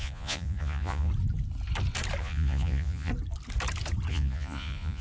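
Wind buffeting the microphone and water sloshing against a small outrigger boat, a steady low rumble. Several short, sharp knocks and slaps sound over it, spaced about a second apart.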